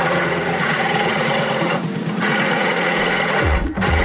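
Drill press boring through a steel plate with a hole cutter: a steady loud grinding hiss of metal being cut, easing briefly about two seconds in.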